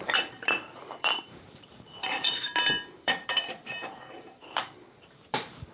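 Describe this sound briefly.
Light steel-on-steel clinks and short ringing notes, a dozen or so scattered knocks, as a freshly forged holdfast and a hardy-hole adapter are handled and set into place on an anvil.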